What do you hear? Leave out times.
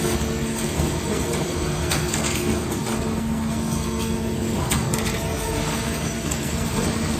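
Automated engine bearing production machinery running: a steady mechanical din with a constant hum, and scattered sharp clicks and clacks from the feeders and air-cylinder actuators.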